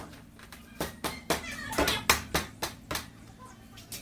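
Wooden bed-frame parts knocking together as the footboard is worked onto the side rails: a run of short, sharp wooden knocks, bunched in the middle.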